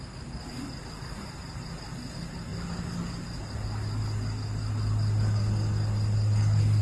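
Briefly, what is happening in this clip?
Crickets chirring steadily.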